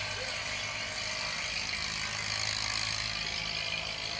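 A steady low engine hum, like a motor vehicle idling, under a constant hiss of outdoor background noise.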